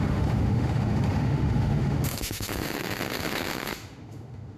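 MIG welder tack-welding a steel bar to a heavy-wall steel pipe. A short burst of arc crackle and hiss starts a little after halfway and lasts about a second and a half, then cuts off. Before it there is a steady low hum.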